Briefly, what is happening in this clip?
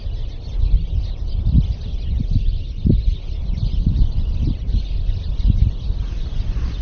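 A chorus of many birds chirping and chattering loudly, over a low uneven rumble with several soft thumps.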